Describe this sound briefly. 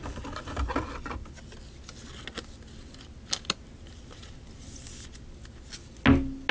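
A rigid clear plastic card case being handled and snapped shut around a card: faint handling first.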